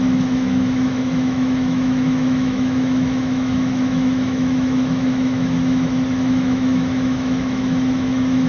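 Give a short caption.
Steady electric hum with an even fan hiss: a space heater running.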